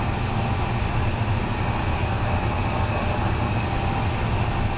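Fendt 933 Vario tractor's six-cylinder diesel engine and drivetrain droning steadily, heard from inside the cab while driving across the field, with a faint steady high whine above the low hum.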